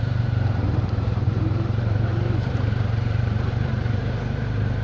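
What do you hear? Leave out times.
Small engine of a three-wheeled auto-rickshaw running steadily under way, heard from on board as a constant low drone.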